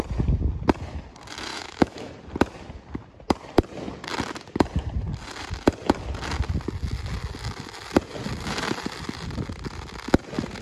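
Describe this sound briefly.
Aerial fireworks launching and bursting in quick succession: dozens of sharp bangs, with a continuous crackle between them from glittering stars.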